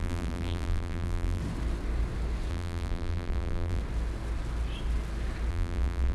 Puxin, Taoyuan - Station platforms
in the Station platforms, Sony PCM D50+ Soundman OKM II
Yangmei City, Taoyuan County, Taiwan